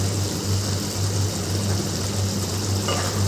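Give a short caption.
Maggi noodles simmering in their broth in a kadai on a gas stove: a steady soft hiss of bubbling liquid, with a wooden spatula stirring through the noodles and a low steady hum underneath.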